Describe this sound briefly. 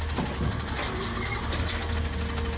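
Natural-gas automated side-loader garbage truck working the curb: the engine runs steadily while the lifting arm dumps a cart and grabs the next, with several sharp clanks.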